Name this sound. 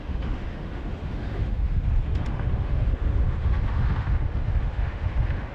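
wind noise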